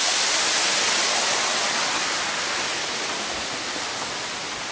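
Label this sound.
water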